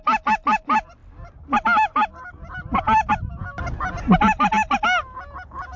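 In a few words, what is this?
goose call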